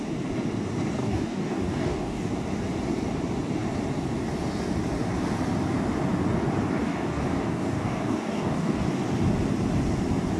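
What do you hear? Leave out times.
Rough storm surf breaking and washing up a sand-and-pebble beach with a hurricane approaching.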